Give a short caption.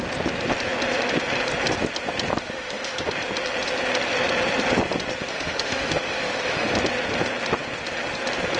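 Bicycle trailer being towed along a road: a steady rolling and rattling noise with a constant hum.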